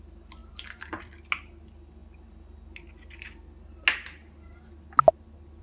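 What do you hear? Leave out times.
Sharp taps and clicks as an egg is cracked with a fork against a glass measuring cup of milk and the shell is pulled apart.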